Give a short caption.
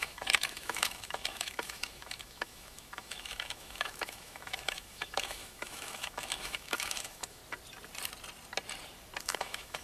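Oscillating stirrup hoe blade scraping through dry, cloddy soil between rows of maize seedlings.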